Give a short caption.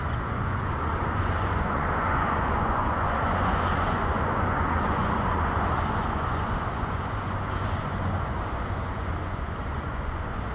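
Road traffic passing: continuous tyre noise that swells and fades as vehicles go by.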